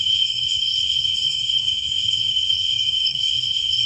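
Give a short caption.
Crickets trilling in a steady, continuous high chorus with a fast, even pulse.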